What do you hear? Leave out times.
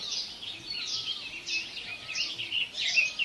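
Several birds chirping and calling, with many short calls overlapping and a softer lower call repeating beneath them.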